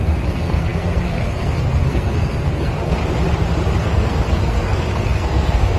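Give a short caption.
Shallow rocky river flowing over stones: a steady rush and babble of running water, with a low rumble underneath.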